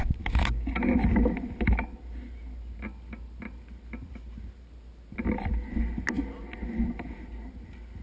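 Handling noise on the camera: knocks, taps and rubbing in two clusters, near the start and again about five and a half seconds in. A steady low wind rumble lies on the microphone between them.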